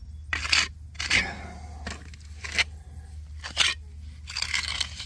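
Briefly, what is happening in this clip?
Square trowel packing and smoothing stiff cement repair mortar into deep holes in a concrete foundation wall: an irregular run of short gritty scrapes.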